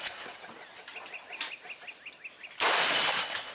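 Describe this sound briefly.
FN SCAR 17S Heavy rifle in 7.62mm NATO fired semi-automatically.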